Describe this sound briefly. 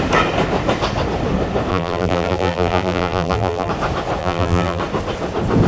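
Passenger train coaches running past close by, wheels clicking rhythmically over the rail joints.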